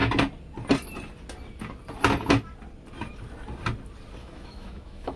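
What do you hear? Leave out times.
A 3.5-inch hard drive being slid into the drive bay of a steel PC case: scattered clicks, knocks and scraping of metal and plastic.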